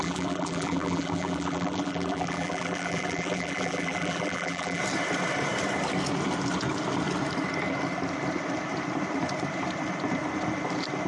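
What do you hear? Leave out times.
Flywheel meat grinder grinding tomatoes: a steady mechanical running with small clicks from the turning auger, and wet squelching as tomato pulp is forced through the perforated plate.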